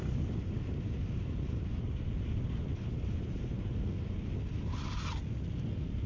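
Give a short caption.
Heavy wind buffeting the microphone of a mountain bike speeding down a steep descent, a steady low rumble.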